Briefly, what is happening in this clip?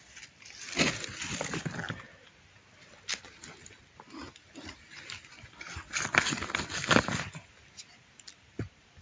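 Dry forest leaf litter and twigs crunching and rustling underfoot as someone walks, in irregular bursts with a few sharp clicks.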